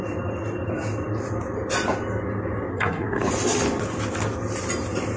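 Paper pages of a graphic novel being turned by hand: about four short, soft page rustles, the longest a little under four seconds in, over a steady low hum.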